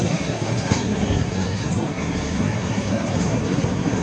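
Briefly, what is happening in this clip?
Indian Railways passenger coach rolling along a station platform as the train arrives, a steady rumble of wheels on rails heard from the open coach doorway.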